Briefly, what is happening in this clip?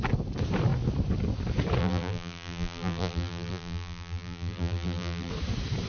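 Strong wind buffeting the microphone with a continuous low rumble, over the hiss of sea waves breaking on a rocky shore.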